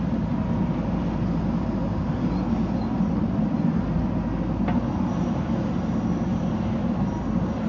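JCB 3DX backhoe loader's diesel engine running steadily as the machine works its backhoe arm, lifting and swinging a bucket of soil.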